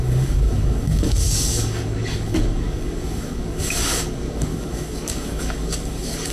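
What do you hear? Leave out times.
Thick printable vinyl sticker sheet being cut by hand: irregular runs of short, crisp snipping and scratchy cutting strokes, with a few sharper taps, over a low steady hum.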